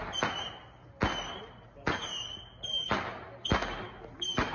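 Consumer fireworks going off in a rapid series, about seven loud bangs roughly one every 0.7 s. Each bang is followed by a short high tone and a fading crackle.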